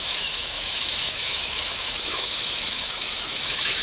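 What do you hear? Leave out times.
Chicken pieces sizzling in hot oil in a clay pot as they are tipped in and stirred, a dense steady hiss.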